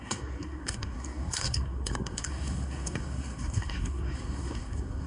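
Light metal clicks and scrapes of a small screwdriver working against the Yamaha XV535 Virago's front brake master cylinder body while prising out the rubber seal, with the sharpest click about one and a half seconds in, over a low steady hum.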